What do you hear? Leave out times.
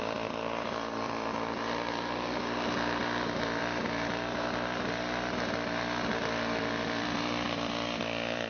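Speedway motorcycle engine running hard as the bike laps on wet ice.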